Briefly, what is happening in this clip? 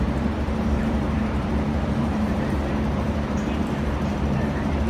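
Steady low hum of an underground metro station platform, with a train standing at the platform behind the screen doors. Faint voices and footsteps of passengers come through now and then.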